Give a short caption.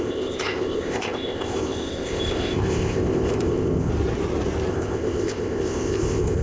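Steady roar of a gas burner under a flat griddle.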